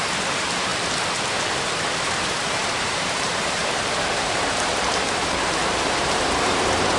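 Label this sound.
rain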